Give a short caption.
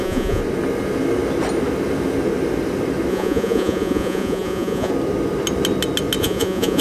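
Spring-loaded punch clicking sharply against the roll pin of a VW Mk2 door handle's lock mechanism as it drives the pin out: a few single clicks.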